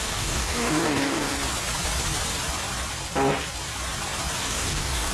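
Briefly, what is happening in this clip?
A heavy cascade of water pouring down, a steady loud rushing, as a deluge douses a dumpster fire.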